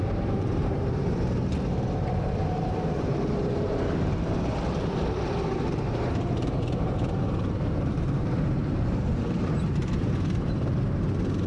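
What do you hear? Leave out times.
Go-kart engine heard from on board the moving kart, its pitch rising and falling as the driver accelerates and lifts through the corners.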